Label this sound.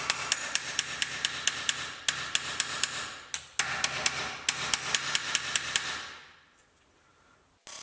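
hammer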